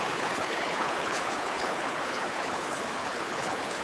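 Steady rushing noise of strong wind, about 30 miles an hour.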